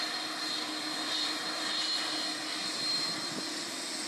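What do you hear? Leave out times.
McDonnell Douglas MD-11 trijet taxiing on its jet engines: a steady whine over a rush of jet noise, slowly growing louder as the aircraft passes close by.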